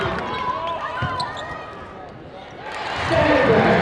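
Live basketball court sound in an arena: sneakers squeaking on the hardwood and a ball thudding, then crowd voices swelling loudly about three seconds in.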